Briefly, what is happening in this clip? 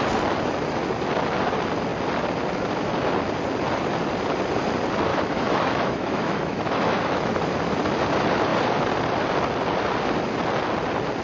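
Steady rush of airflow over the onboard microphone of a Multiplex Easystar RC glider flying with its electric motor off.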